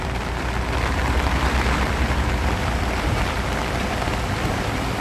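Creek water rushing down a concrete channel and over its low step weirs: a steady rushing sound.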